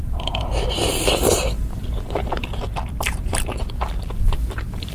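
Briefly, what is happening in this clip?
Close-miked chewing of a spoonful of rice with spicy chicken and beef-tripe stew: many small, wet mouth clicks.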